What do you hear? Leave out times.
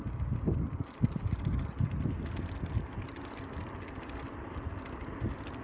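Riding noise from a camera carried on a moving bicycle: a low rumble of wind buffeting the microphone and tyres rolling on asphalt, with irregular knocks and rattles from the bike.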